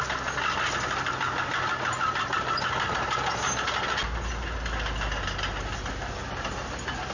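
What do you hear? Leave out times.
Diesel engine of a small crawler bulldozer working.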